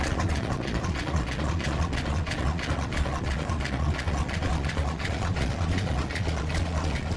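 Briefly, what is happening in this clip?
Lanz Bulldog tractor's single-cylinder hot-bulb two-stroke engine idling with a steady, even beat.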